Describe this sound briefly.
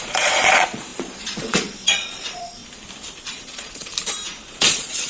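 Scattered rustling and knocks of handling.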